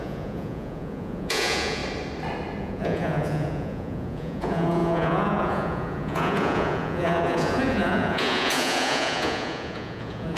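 Two sharp metallic clunks from the dry-cut saw's steel vise, about one and a half seconds in and again near the end, as the ratchet lever knob and the quick-release vise lever are worked. A man talks between them.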